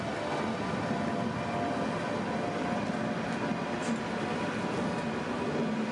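Class 86 electric locomotive passing close by: a steady hum from its motors, with a few held tones, over the rumble of wheels rolling on the rails.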